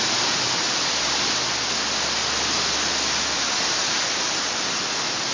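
Heavy downpour and rushing floodwater making a loud, steady noise, with a low rumble from about one to nearly three and a half seconds in.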